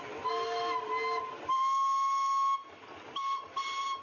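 Steam whistles blowing: a chord of several notes with a short break early on, then one long single-note blast of about a second, then two short toots near the end.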